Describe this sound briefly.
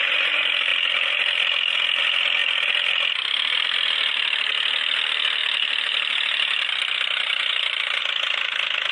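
Small geared electric motor of a DIY toy tractor running, a steady high whine that shifts abruptly a few times.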